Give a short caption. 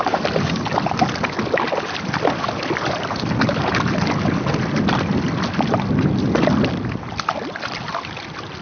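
Water splashing as a hooked brown trout thrashes at the surface and is scooped into a landing net, with many irregular sharp splashes over the steady rush of the river current.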